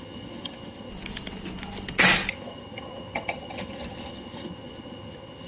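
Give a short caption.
Small metal parts of a disassembled Marksman air pistol clicking and tapping as gloved hands work the coil mainspring and piston into the frame.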